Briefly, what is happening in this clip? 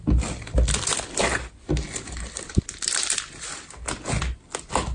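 Thick slime being kneaded, squeezed and pulled apart by hand, giving an irregular run of sticky crackles, pops and tearing sounds as the slime stretches and air pockets burst.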